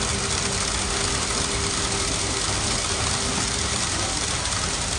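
N-gauge model commuter train running along the layout track: a steady running rumble with a faint hum that fades out about halfway through, over the shop's background noise.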